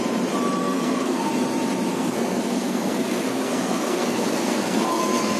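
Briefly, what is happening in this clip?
Steady, loud drone of a train's engine running at a railway station.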